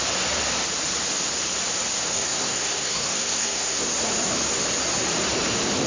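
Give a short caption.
Steady, loud rushing roar of foundry equipment filling a casting shop where molten stainless steel is being poured into sand moulds, with faint voices underneath.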